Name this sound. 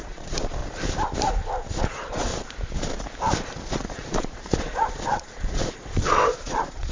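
footsteps in snow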